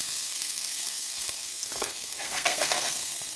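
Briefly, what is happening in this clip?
Yellow bell pepper strips sizzling in olive oil in a hot skillet.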